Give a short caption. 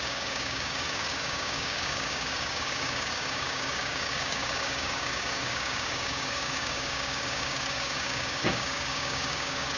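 Van engine idling steadily close by.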